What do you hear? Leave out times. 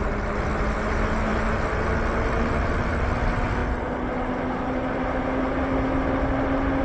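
Lyric Graffiti e-bike's electric motor whining steadily under power.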